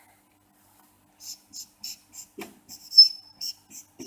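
Whiteboard marker squeaking on a whiteboard in short writing strokes, starting about one and a half seconds in; near the end one stroke gives a louder, held high squeal.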